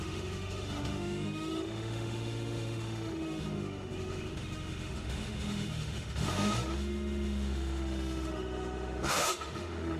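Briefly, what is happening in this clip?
Cold start of a Honda Civic hatchback with a straight-piped eBay exhaust.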